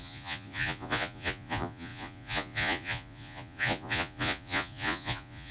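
A deck of oracle cards being shuffled by hand: a quick, irregular run of soft card snaps and flicks, about three or four a second.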